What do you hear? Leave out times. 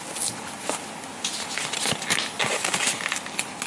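Stickers being peeled off a glossy sticker sheet, with the sheet's backing paper crinkling as it bends; irregular rasping peels and sharp crackling clicks, some louder than others.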